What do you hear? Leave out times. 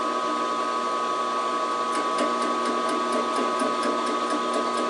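Round column milling machine spinning a homemade fly cutter across the cast-iron exhaust manifold's flange: a steady machine whine with cutting noise.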